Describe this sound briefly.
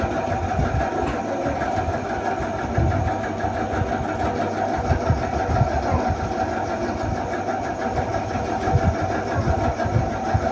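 Steady hum of a running motor with a constant whine, over irregular low rumbling.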